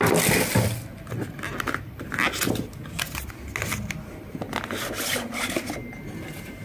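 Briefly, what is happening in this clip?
Cardboard smartwatch box and paper insert being handled and opened by hand: repeated rustling and scraping of paper and card with short sharp knocks.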